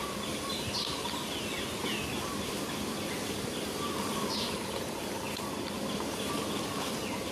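Outdoor woodland ambience: a steady hiss with a few short, high, falling chirps now and then, and two sharp clicks, one about half a second in and one past the middle.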